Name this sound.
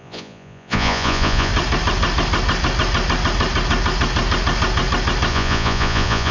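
diesel engine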